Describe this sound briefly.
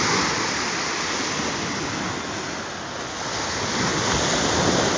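Small Atlantic waves breaking and washing up on a sandy beach.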